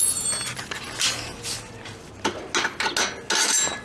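Metal pin clinking and rattling against a welded steel hitch-mounted carrier bracket as it is worked loose and pulled out: a ringing clink at the start, another at about a second, and a cluster of knocks near the end.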